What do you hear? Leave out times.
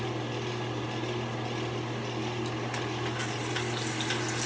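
Water running steadily from a bathroom tap, over a constant low hum.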